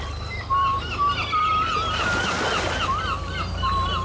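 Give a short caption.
A whistled tune.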